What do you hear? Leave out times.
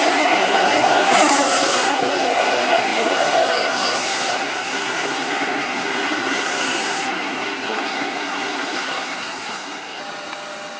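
KRL Commuterline electric commuter train running past at close range: wheels clatter over rail joints with steady whining and squealing tones over the rumble.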